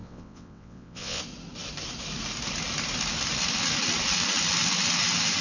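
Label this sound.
RC helicopter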